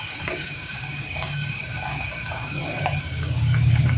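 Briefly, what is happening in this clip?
Metal spoon scraping and clicking irregularly against an aluminium pan while pieces of nux vomica seed are stirred in hot ghee, over a faint steady low hum.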